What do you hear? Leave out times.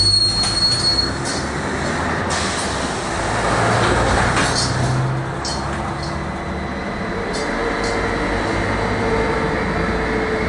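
Trolleybus interior while driving: the electric traction drive whines in several rising tones as the vehicle gathers speed, over tyre and road noise.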